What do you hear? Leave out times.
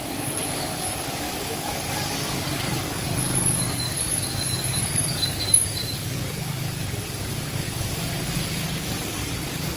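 Steady rain and passing traffic on a wet city street: cars and auto-rickshaws driving through.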